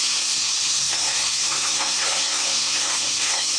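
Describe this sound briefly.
Diced pork and sliced hotdogs sizzling steadily as they fry in a nonstick pan, with a wooden spatula scraping and tapping the pan in short scattered clicks as they are stirred.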